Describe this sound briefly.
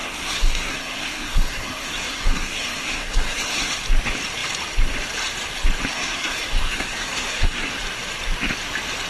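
Footsteps wading through shallow river water.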